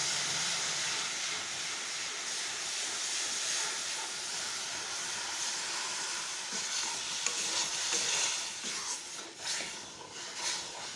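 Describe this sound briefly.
Sugar syrup hissing and sizzling loudly as it hits ghee-roasted wheat flour in a hot metal kadai.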